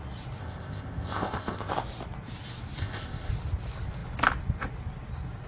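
A cloth rubbing and scuffing over the plastic case of a Honda EU1000i generator in short, uneven wiping strokes, over a steady low rumble.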